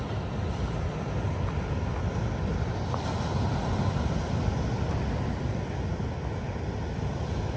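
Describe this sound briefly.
Wind rumbling steadily on the microphone over the wash of surf breaking on a rocky shore.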